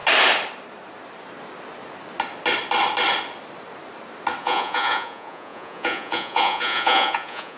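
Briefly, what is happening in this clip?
Ball-peen hammer striking a steel pin punch to drive the old front crankshaft seal out of a 4.0 straight-six's timing cover: runs of quick, sharp metallic taps, about seven of them, with short pauses between.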